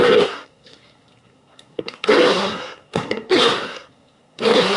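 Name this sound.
immersion blender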